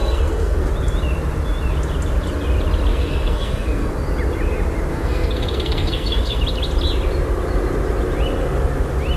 monheim, schleider weg, weg am feld
am frühen abend, blick auf felder, im hintergrund verkehrsgeräusche der nahen autobahn
soundmap nrw:
social ambiences, topographic field recordings